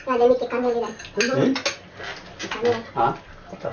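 Knives and forks clinking and scraping on dinner plates during a meal, with voices talking at the table.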